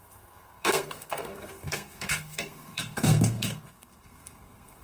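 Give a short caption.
Knocks, clicks and rustling of things being handled.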